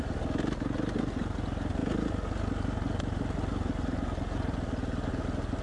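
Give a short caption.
Dirt bike engine running at low revs with small changes in speed as the bike rolls down a rocky trail, its tyres and chassis working over loose rock.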